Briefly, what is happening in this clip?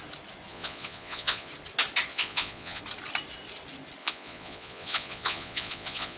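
A hand squishing and kneading a mash of leftover rice and grated boiled potato in a glass bowl.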